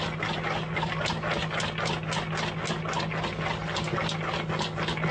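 Popped popcorn tumbling and rattling inside a lidded plastic bowl as it is shaken to coat it with sauce: a continuous stream of quick, light clicks and rustles.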